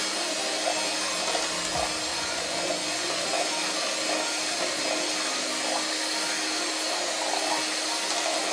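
Electric hand mixer running steadily, its beaters whirring through a liquid mixture in a steel pot.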